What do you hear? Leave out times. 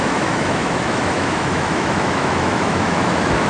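Steady outdoor background noise: an even hiss with no distinct events in it.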